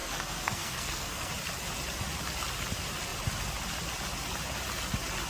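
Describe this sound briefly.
Fountain jets spraying and splashing into a lake: a steady rushing of falling water.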